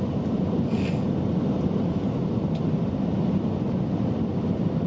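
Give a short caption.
Steady cabin noise of a jet airliner on final approach, heard from a window seat over the wing: an even rush of engines and airflow over the extended flaps.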